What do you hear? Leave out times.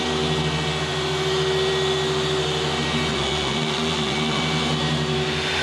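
Dual-action polisher running steadily with its pad on car paint during paint correction.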